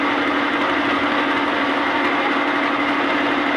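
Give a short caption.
Motorboat engine running steadily at cruising speed, close by: a loud, even drone that holds one pitch throughout.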